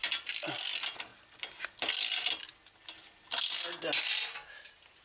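Socket ratchet clicking in three bursts of strokes as a 9/16-inch bolt holding a steel TV wall-mount bracket is tightened into brick.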